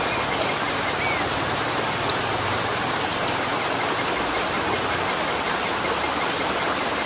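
Waterfall rushing steadily, with a bird repeating trains of short high chirps at about five a second; the chirping pauses about halfway through, then starts again. A few other bird whistles sound now and then.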